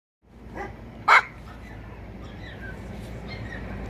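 A Pomeranian spitz barks twice about a second in, a short yap followed by a much louder, sharper bark.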